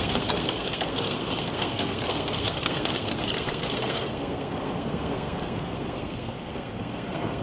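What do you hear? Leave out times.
Hail and heavy rain falling, a dense noisy patter with many sharp hailstone hits.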